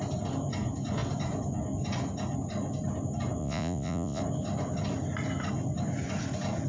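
A knife cutting through a soft cake on a plate: light, irregular clicks and taps, a few a second, over a steady low hum and a faint high whine.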